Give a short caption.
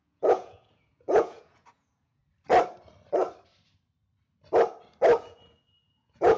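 Golden retriever barking.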